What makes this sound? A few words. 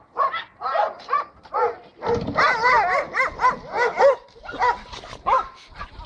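dog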